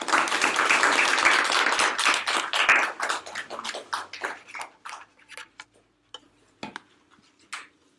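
A small group applauding, loud for about three seconds and then thinning to a few scattered claps that die out about five and a half seconds in.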